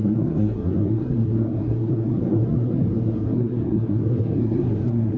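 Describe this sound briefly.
A car driving along, its engine and tyre noise making a steady low drone.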